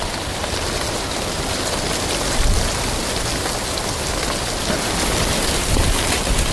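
Steady outdoor hiss of wind through trees and dry grass, with a brief low bump of wind on the microphone about two and a half seconds in.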